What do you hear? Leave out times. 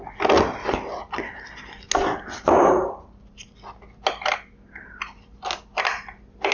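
Small 1/4-inch ratchet with a T20 Torx socket clicking in runs as a screw is loosened, along with clicks and rattles of hard plastic headlight-housing parts being handled.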